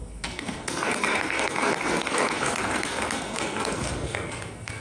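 Audience applause welcoming the next performer: clapping starts about half a second in, with some sharp claps close by, and thins out and dies away near the end.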